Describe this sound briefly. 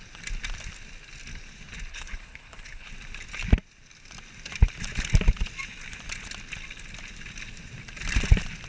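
Mountain bike descending a rough dirt trail: a steady rush of wind and tyres on the microphone, with clattering knocks and rattles from the bike as it hits bumps and rocks.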